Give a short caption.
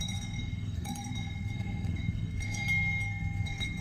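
Small metal livestock bells clinking and ringing over and over as the goats move and graze.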